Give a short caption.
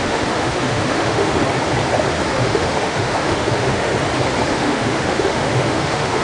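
A stream's running water rushing steadily.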